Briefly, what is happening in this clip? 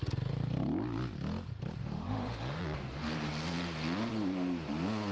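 Enduro dirt bike engines revving hard, their pitch climbing and dropping again and again as the bikes accelerate, shift and back off.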